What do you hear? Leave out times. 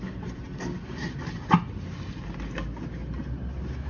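Linen drawstring bag rustling and rubbing as a plastic soprano ukulele is slid into it.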